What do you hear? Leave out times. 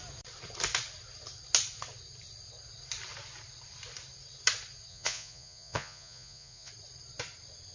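A steady high-pitched insect chorus.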